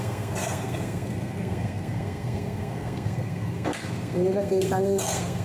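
Metal ladle stirring a simmering curry gravy in a karahi (wok), with a steady sizzling bubble and a few knocks of the ladle against the pan.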